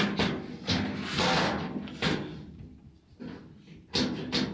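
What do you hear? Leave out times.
A series of knocks and bangs, about a dozen in all, as flat-pack furniture parts are handled and fitted together.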